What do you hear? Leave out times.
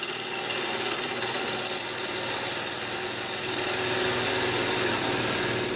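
A narrow parting tool cutting into a wooden spindle spinning on a wood lathe between centers, a steady scraping hiss over the lathe's hum, as the tool is pushed deeper into the kerf to part the piece off.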